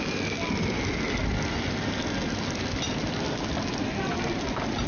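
Steak and sauce sizzling, a steady crackling hiss, with a few light clicks.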